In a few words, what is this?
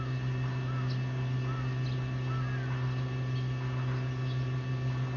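electrical hum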